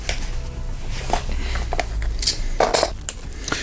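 Steel wrenches clinking and clicking against a brass radiator valve's union nut as the nut is worked loose, a few separate sharp metallic clicks.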